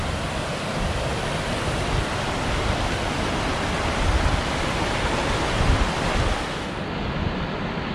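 A rocky mountain creek rushing and splashing over small cascades, a steady hiss of water that loses its high edge near the end. Wind buffets the microphone in low gusts, strongest about four and five and a half seconds in.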